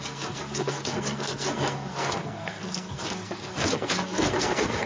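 Quick rasping scrapes of a blade working against a common carp's thick scales, several strokes a second, growing louder near the end.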